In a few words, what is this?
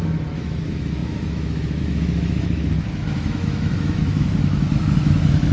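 vehicle engines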